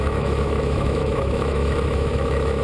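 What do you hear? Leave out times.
ATV engine running steadily while riding a rough dirt trail, its note shifting a couple of times with the throttle.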